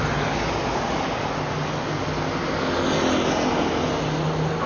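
City street traffic: motor vehicles running past in a steady hum, one passing a little louder about three seconds in.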